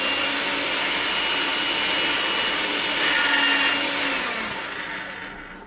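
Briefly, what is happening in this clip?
Motorized pasta machine running as polymer clay sheets are fed through on the thickest setting.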